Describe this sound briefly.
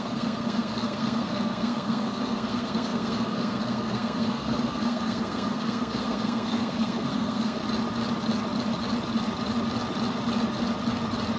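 Electric mixer motor running with a steady hum, beating egg whites at stiff-peak stage while yolks are added one at a time.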